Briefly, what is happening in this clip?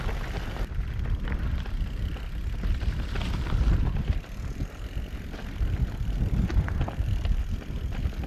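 Mondraker Crafty R 29 electric mountain bike riding a rough trail: tyres crunching over stones and the bike rattling, with a couple of sharp knocks. Wind rumbles heavily on the microphone.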